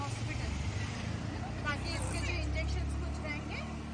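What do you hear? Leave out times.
Auto-rickshaw engine and road noise heard from inside the open cabin, a loud steady low drone.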